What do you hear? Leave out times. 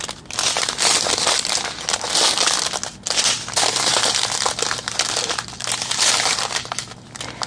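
Strips of small plastic bags of diamond painting drills crinkling as they are handled and shuffled, in irregular rustles throughout.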